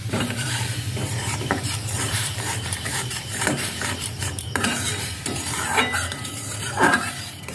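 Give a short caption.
Milk poured onto hot caramelized sugar in an aluminium wok sizzles.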